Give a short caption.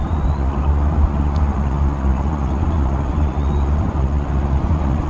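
Outdoor background of a steady low rumble.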